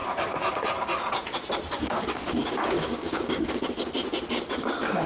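Boxer bitch panting rapidly in labour, while whelping a puppy.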